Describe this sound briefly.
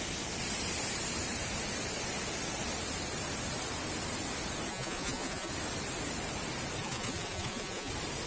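Steady rushing of a rocky stream and waterfall, an even hiss-like roar of water that holds at one level throughout.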